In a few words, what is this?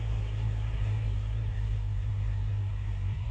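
motorcycle engine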